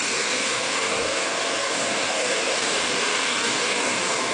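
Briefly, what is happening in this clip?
Handheld hair dryer running steadily.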